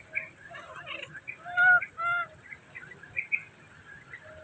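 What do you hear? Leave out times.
A baby monkey calling.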